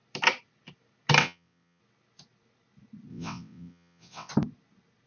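Computer mouse and keyboard clicks: a series of separate short clicks, irregularly spaced about half a second to a second apart.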